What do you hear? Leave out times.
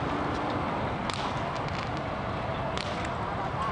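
Festival crowd noise: many voices talking at once in a dense, steady hubbub.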